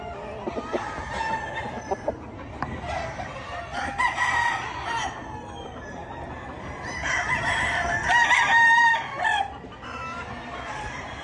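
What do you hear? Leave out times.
Game-fowl roosters crowing again and again, about six crows spread out with short gaps between them.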